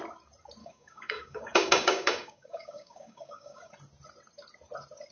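Chicken and vegetable stew in a cornflour-thickened gravy bubbling and spluttering in a pan on a gas stove. About one and a half seconds in comes a short burst of knocks and scraping, the loudest sound, from the wooden spatula in the pan.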